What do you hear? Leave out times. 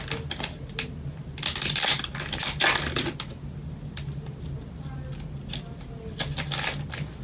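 Foil booster pack wrapper being torn open and crinkled in a few short bursts of tearing, with quieter rustling between.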